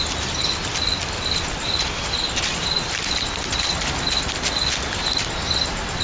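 A steady high-pitched insect chirping, about three even chirps a second over a constant higher ringing tone, with scattered faint ticks.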